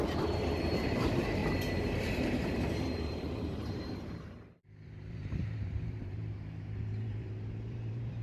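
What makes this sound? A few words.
diesel locomotive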